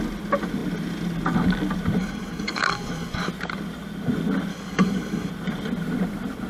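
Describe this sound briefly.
Small fishing boat running at trolling speed: a steady low outboard-motor drone with water rushing past the hull.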